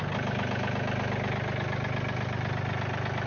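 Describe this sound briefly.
John Deere 2520 compact tractor's three-cylinder diesel engine idling steadily.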